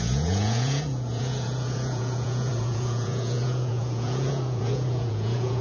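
Off-road 4x4's engine revving hard under load on a steep rock climb. The revs climb in the first second, hold high and steady, then drop briefly near the end and pick up again.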